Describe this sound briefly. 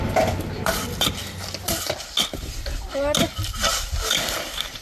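Irregular sharp knocks and taps, about half a dozen.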